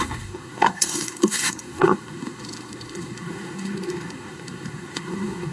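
A few short hissing bursts and clicks from an aerosol can of flux cleaner being sprayed onto a circuit board, then faint scrubbing of a cotton swab over the solder joints.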